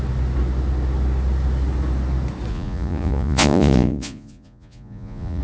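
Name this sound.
door latch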